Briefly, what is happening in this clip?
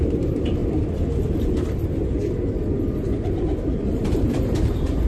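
Black menadaag domestic pigeons cooing, many birds overlapping in a steady low cooing chorus.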